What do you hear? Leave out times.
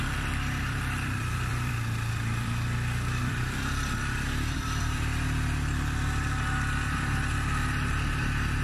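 Polaris ATV engine running steadily under way over rough field ground, a low even drone.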